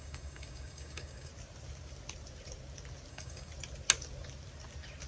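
Near-quiet outdoor air with faint scattered ticks and chirps, broken about three and a half seconds in by one sharp click from a hinge release's clicker while the compound bow is held at full draw.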